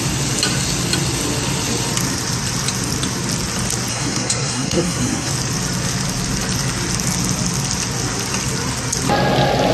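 Sliced pork intestines (makchang) sizzling steadily on a hot griddle plate, with scattered fat spits and pops. Near the end a louder, denser hiss takes over.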